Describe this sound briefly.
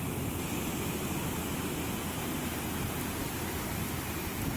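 Wind buffeting the microphone, a steady low rumble, over the continuous wash of ocean surf breaking on the beach.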